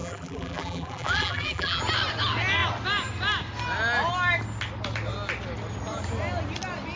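A single sharp crack at home plate about a second in, then spectators and players yelling and cheering over the play for several seconds.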